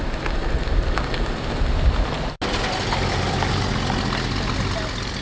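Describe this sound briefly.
Classic car engines running at low speed as the cars roll slowly along a gravel lane, among them a 1964 Ford Galaxie and a 1957 Chevrolet, with people talking in the background.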